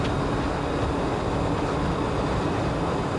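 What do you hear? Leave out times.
Land Rover Defender 110 with a 3.9-litre V8 cruising at a steady speed: an even mix of engine, tyre and wind noise that holds constant, with no shifts or revs.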